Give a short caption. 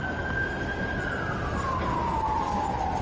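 Siren wailing.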